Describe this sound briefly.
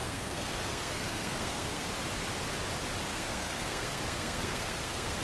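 Steady hiss of FM receiver static from a software-defined radio tuned to the ISS's 145.800 MHz amateur downlink, with no signal left to demodulate as the station sinks toward the horizon near loss of signal.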